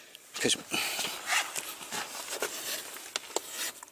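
Hoof rasp drawn over the edge of a horse's hoof wall in repeated, uneven strokes, putting a rounded roll on the edge of the freshly trimmed hoof.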